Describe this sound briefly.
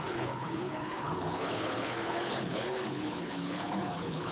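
Monster truck engine revving hard, its pitch rising and falling again and again.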